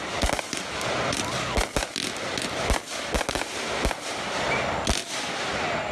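Fireworks going off: a rapid, irregular string of sharp bangs, some in quick pairs, with crackling between them. The last and loudest bang comes about two thirds of the way in.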